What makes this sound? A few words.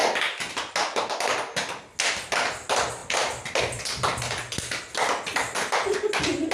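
hand clapping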